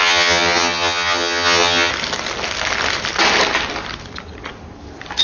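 Plastic bags crinkling as small welding-table accessory parts are handled and unwrapped, with a few light clicks near the end.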